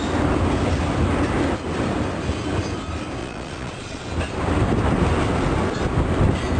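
Freight train of tank cars rolling past at speed: a steady rumble of steel wheels on the rails with a clickety-clack as the trucks pass over the rail joints.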